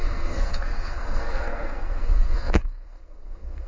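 Rustling and body movement as a person climbs up into the back seat of a 2022 Toyota Tundra double cab. Then a single loud thud of the rear door shutting, after which the outside background noise drops away.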